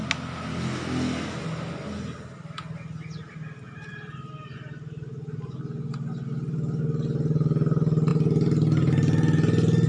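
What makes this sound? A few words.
vehicle engine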